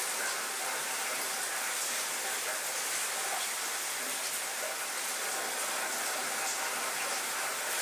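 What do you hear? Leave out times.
Gentle rain shower falling on a cruise ship's mostly metal balcony and railing: a steady hiss dotted with many small drop ticks that rattle around the metal.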